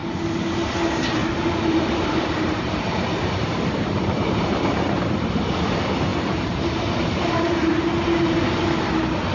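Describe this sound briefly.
SBB RABDe 500 ICN tilting electric trains passing at speed.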